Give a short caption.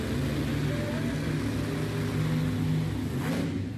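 Monster truck's engine running loud and steady.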